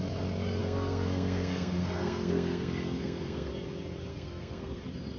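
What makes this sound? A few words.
vehicle engine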